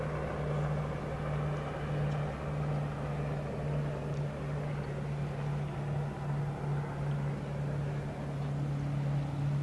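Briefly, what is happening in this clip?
A steady low engine drone, with a hum that pulses slightly, and a few faint clicks.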